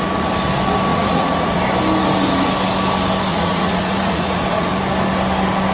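Autonomous floor-scrubbing robot running as it turns on a tiled floor: a steady drone of its motors with a constant hum.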